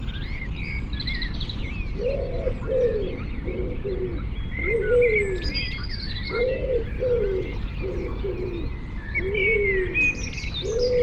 Dawn, Malvern, UK - Dawn
Recorded overnight on the 5-6th June as an experiment by hanging the microphone rig out of the dormer window facing east towards the back garden. The mics are flat against the roof tiles which seems to enhance the stereo separation and maybe even a certain amount of boundary effect. The fox at the beginning has an echo I have not heard before, probably from the side of the Malvern Hills. The many jets are because of an international flight line a few miles south in Gloucestershire and is unusually busy possibly because of relaxed Covid restrictions in the UK. The cuckoo is the first I have heard for a few years. The ducks are 14 chicks, now almost fledged and ready to fly on our pond. This is the second year Mallard have nested here. This section of the overnight recording starts at 4.05am and on this day 77 years ago my Uncle Hubert was preparing to go ashore at Arromanches. I wonder what sounds he would have heard.
England, United Kingdom, June 2021